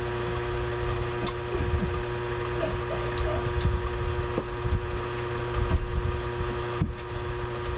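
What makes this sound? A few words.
rooster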